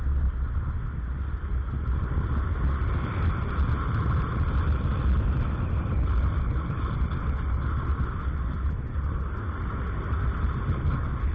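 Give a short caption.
Motor scooter riding on a road, its engine and tyre noise under heavy wind buffeting on a helmet-mounted microphone, with a steady low rumble.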